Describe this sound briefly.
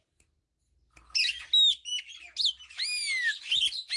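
Asian pied starling singing close to the microphone.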